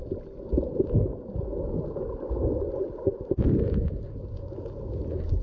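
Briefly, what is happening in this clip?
Muffled underwater noise picked up by a camera held below the surface while snorkeling: an uneven low rumble and gurgle of moving water, with a few short hissing stretches.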